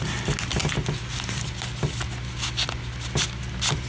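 Paper rustling and crinkling in short, scattered strokes as a folded paper insert card is slid out of a small manila envelope.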